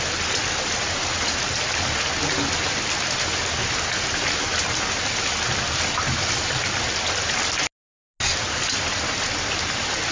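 Steady rain falling on leaves and rocks, with scattered louder drops. About seven and a half seconds in, the sound cuts out completely for about half a second.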